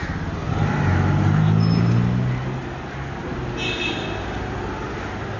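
A scooter's small engine running close by in street traffic, rising a little in pitch and loudest from about one to two and a half seconds in, then easing to a lower drone. A brief high-pitched tone sounds about four seconds in.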